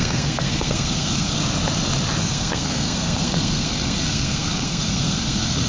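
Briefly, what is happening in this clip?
Camp stove burner running steadily.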